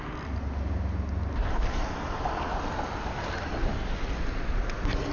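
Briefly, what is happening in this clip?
Steady rush of water pouring over a spillway weir, with wind on the microphone.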